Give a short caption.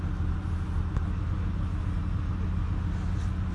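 Diesel engine of a truck-mounted crane running steadily, a constant low hum, while it holds a suspended cabin on its chains.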